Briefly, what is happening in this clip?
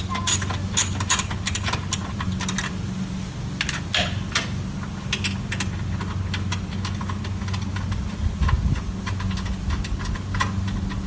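Hand ratchet wrench clicking as a 12 mm nut is worked loose.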